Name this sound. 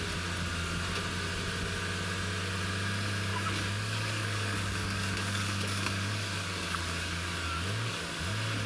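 heavy machinery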